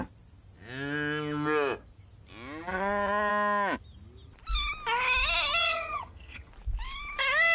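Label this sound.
cattle, sheep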